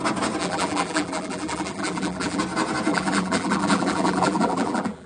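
Rapid scraping strokes as the silver scratch-off coating is rubbed off the number panels of a 20X Cash scratchcard. It is a quick, steady run of scratches that stops shortly before the end.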